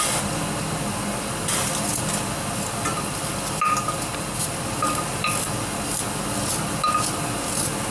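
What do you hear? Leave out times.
Garlic cloves being cut by hand with a small knife over a stainless steel pan. Scattered light clicks and clinks come as the blade and the falling pieces hit the metal, some ringing briefly.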